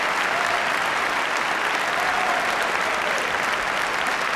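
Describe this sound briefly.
Concert-hall audience applauding steadily and densely after a piano performance, with voices calling out now and then.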